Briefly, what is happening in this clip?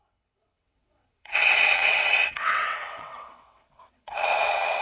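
The talking Darth Vader plush keychain's small speaker playing Vader's mask breathing.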